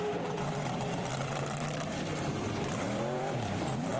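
Mega truck's big engine running at high revs, its pitch climbing about three seconds in and again near the end as the throttle is worked.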